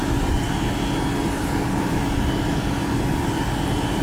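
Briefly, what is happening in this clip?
Aquarium air pump driving sponge filters, running with a steady low hum and rumble and a couple of faint constant tones.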